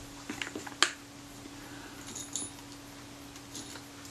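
A few small metallic clicks and clinks as a Kodak Retina IIIS lens-mount ring with its depth-of-field gearing is handled and moved, the sharpest about half a second in and another near the end, over a faint steady hum.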